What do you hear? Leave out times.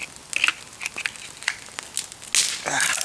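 Freshly lit kindling fire of birch bark and thin twigs crackling.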